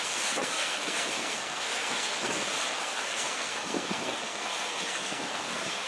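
Freight train rolling past on the rails: a steady rumble and rail noise with a few sharp wheel clacks.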